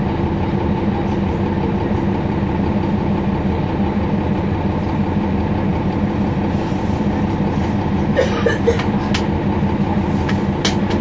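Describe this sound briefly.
Cummins ISL9 diesel engine of a 2011 NABI 40-foot transit bus running steadily, heard from on board.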